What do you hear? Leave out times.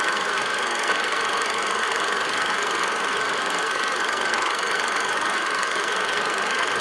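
Cine film projector running: a steady mechanical whirr and clatter with an unchanging high hum and hiss.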